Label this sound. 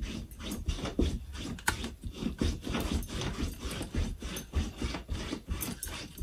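paper handling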